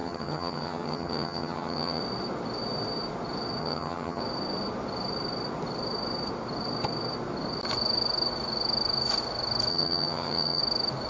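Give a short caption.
A cricket chirping.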